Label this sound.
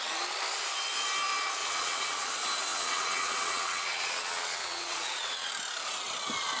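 circular saw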